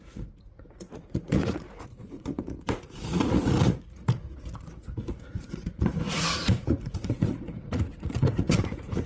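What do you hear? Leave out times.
A sealed cardboard shipping case being opened: packing tape slit and torn, and the cardboard flaps pulled back. Four longer rasping tears stand out among smaller scrapes, clicks and knocks.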